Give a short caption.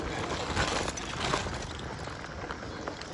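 Mountain bike rolling along a dirt and gravel trail: a steady rush of tyre and riding noise with many small rattles and clicks from the bike and stones.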